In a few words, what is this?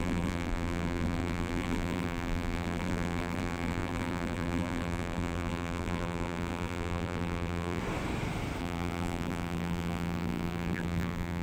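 freight train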